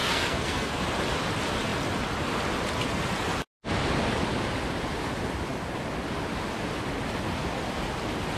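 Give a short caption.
Ocean surf breaking and washing over shoreline rocks in a steady rush, with wind buffeting the microphone.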